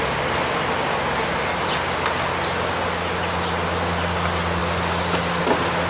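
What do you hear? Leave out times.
Honeybees buzzing in a steady hum around an opened beehive, with a few sharp knocks and clicks from the hive's wooden cover and boxes being handled.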